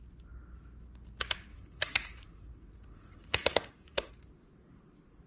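Meter test probes clicking and tapping against the terminal block screws of a mini split indoor unit, a few sharp clicks in quick pairs and threes, over a faint background.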